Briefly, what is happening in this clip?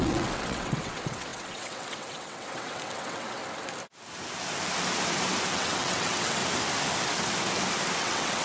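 Steady rain falling on wet ground.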